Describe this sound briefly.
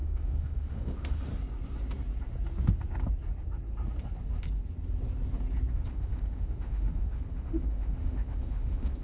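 Cabin sound of an off-road vehicle crawling over a rutted dirt and snow trail.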